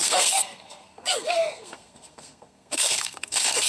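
Movie fight-scene sound: short high-pitched shouts and grunts from the fighters, then two sudden noisy hits near the end.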